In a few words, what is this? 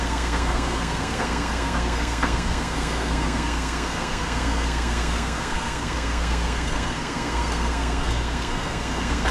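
machine hum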